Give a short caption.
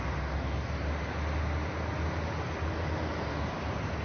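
Heavy-haul truck passing: the diesel engine of the tractor unit and the tyres of its multi-axle low-loader trailer make a steady low rumble.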